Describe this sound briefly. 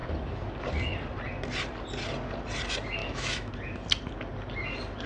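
Close-up eating sounds: chewing and lip smacks on a mouthful of rice and curry, and fingers mixing and squishing rice on a plate.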